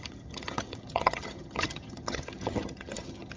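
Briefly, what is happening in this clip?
Blocks of dyed gym chalk crushed and crumbled by hand: a continuous dry, crunchy crumbling with many irregular sharp cracks as pieces break apart.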